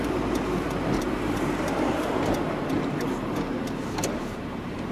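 In-cab engine and road noise of a GAZelle van driving on the highway, a steady rumble with scattered light clicks and rattles, one sharper click about four seconds in.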